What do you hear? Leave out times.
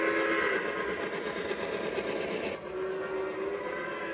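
Lionel O-gauge model steam locomotive's onboard sound system blowing a multi-note chime steam whistle in long held blasts.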